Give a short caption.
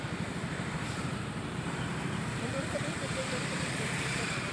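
Busy market ambience.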